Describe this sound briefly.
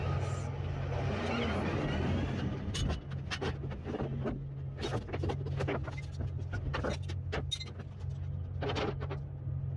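A large engine running with a steady low drone.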